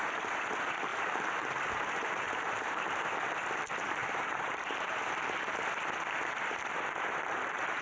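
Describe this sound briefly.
Theatre audience applauding, a steady, unbroken clapping.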